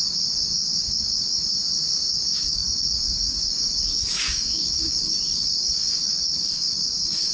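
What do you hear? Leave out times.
Steady high-pitched drone of insects, crickets or cicadas.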